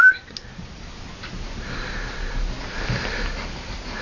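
A short, loud rising whistle right at the start, then a German Shepherd sniffing steadily as it searches for its ball.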